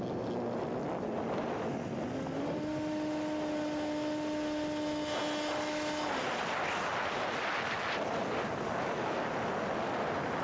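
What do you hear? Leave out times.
Small electric RC airplane's motor and propeller humming, the tone stepping up and down in pitch and dropping out as the throttle changes, over heavy wind rush on the microphone.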